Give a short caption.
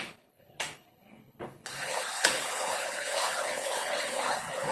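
A few light knocks.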